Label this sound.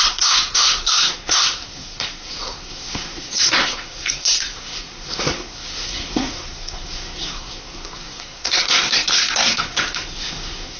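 chewing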